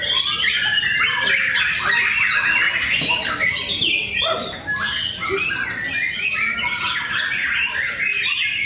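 Several caged white-rumped shamas (murai batu) singing against one another at once, a dense, unbroken chorus of rapid overlapping whistles, trills and harsh chattering notes.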